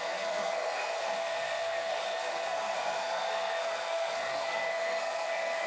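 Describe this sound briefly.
Small electric pump running steadily, circulating glycol antifreeze through a hydronic boiler system, with fluid rushing back out of the return hoses into the feed bucket as the system is filled and purged of air.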